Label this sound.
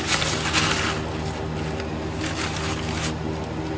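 paper towel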